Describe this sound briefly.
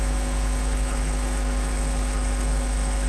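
Steady electrical mains hum in the recording: a constant low buzz with a faint high-pitched whine above it, unchanging throughout.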